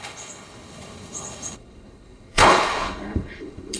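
A single gunshot about two and a half seconds in, with a short fading tail, followed about a second later by a faint sharp click.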